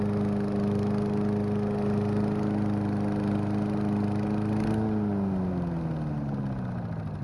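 Walk-behind rotary lawn mower's small engine running steadily under cutting. About four and a half seconds in it is shut off and winds down, its pitch falling steadily as it coasts toward a stop.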